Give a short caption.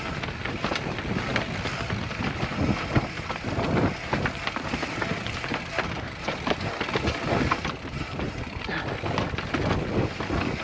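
2017 Specialized Enduro FSR 29er full-suspension mountain bike descending a dirt and rock trail at speed: tyres on dirt and stones with a constant rattle and clatter of the bike over rough ground, under wind rushing across the helmet camera's microphone.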